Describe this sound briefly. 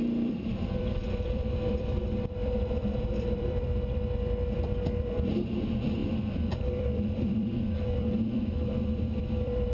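Turbocharged 351 small-block Ford V8 in a Fox-body Mustang drag car running at a steady idle, heard from inside the cabin.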